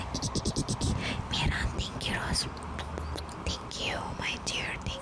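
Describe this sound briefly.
Whispering and wet mouth sounds close into a microphone: quick lip smacks and tongue clicks in a dense, irregular patter, with breathy hiss between them.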